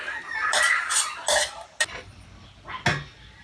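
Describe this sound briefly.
A few sharp clicks and knocks of a serving plate and fork being handled, with short pitched calls in the background between them.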